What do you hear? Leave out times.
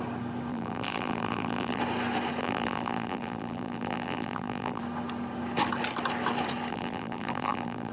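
Torch flame hissing steadily as copper refrigerant lines are heated off a refrigerator compressor, over a constant low hum. Scattered sharp metallic clicks and taps from tools and tubing.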